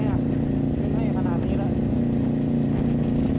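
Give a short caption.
Kawasaki Ninja 400 parallel-twin engine running steadily at cruising revs while riding, over a low rumble of wind and road noise.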